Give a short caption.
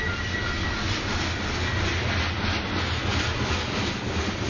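Freight train rolling past with a steady low rumble.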